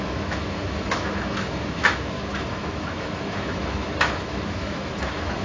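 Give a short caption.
Indesit IDC8T3 condenser tumble dryer running: a steady hum from the turning drum.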